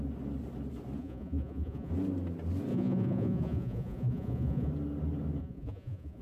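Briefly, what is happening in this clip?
Volkswagen Caddy 2.0 TDI diesel engine running at low speed, heard from inside the cabin as the van manoeuvres slowly in reverse.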